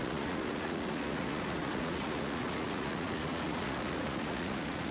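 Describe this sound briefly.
Union Pacific double-stack container train rolling past at close range: a steady, loud rumble and rattle of the container cars on the rails.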